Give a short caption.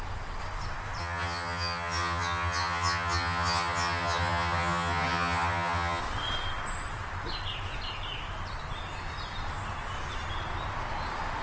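Small birds chirping and twittering in short scattered bursts over a steady rush of wind on the microphone.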